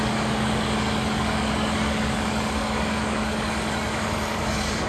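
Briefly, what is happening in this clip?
Mack MRU613 garbage truck's diesel engine running steadily with a constant low hum.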